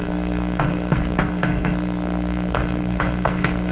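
Chalk writing on a blackboard: a string of short, sharp taps and clicks as the strokes of an equation go down, about nine over the last three seconds, over a steady electrical hum.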